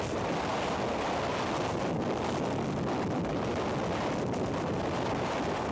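Strong wind buffeting the microphone in a steady, loud rumble under a supercell thunderstorm, cutting off suddenly near the end.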